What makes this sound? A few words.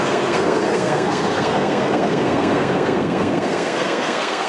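freight train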